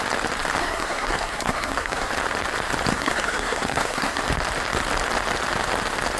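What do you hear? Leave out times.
Heavy rain falling steadily on a tarp shelter, with single drops ticking.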